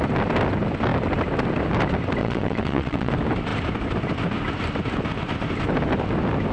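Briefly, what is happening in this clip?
Steady, loud wind rushing over a phone microphone on a vehicle moving at speed, mixed with the vehicle's road noise.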